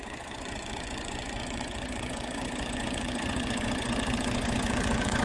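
Massey Ferguson 135 4WD tractor engine, freshly overhauled, idling steadily and getting gradually louder from about half a second in.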